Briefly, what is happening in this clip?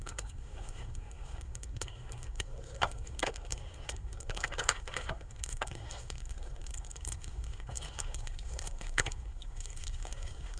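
Small plastic clicks and rattles, scattered and irregular, as the panels of a Wei Jiang M03 Battle Hornet transforming robot toy are pushed and snapped into their tabs by hand, over a low steady hum.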